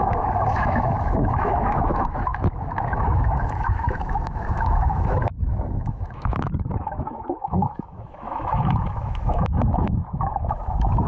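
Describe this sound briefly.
Underwater sound through an action camera's waterproof housing: a muffled steady hum and low rumbling, with bubbling and scattered clicks from snorkellers' exhaled bubbles and strokes.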